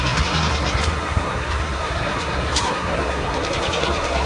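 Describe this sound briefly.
Distant ACA P-50 outdoor warning sirens sounding together as a faint steady chord during their monthly test, under a low rumble.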